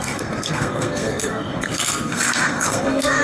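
Lay's potato chips crunching as they are bitten and chewed, mixed with the crinkle of the foil chip packets: quiet, irregular crackles, thicker in the second half.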